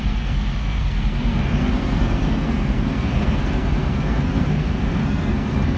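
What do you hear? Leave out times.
Scania N230UB bus heard from inside the saloon: engine and cooling fan running loud.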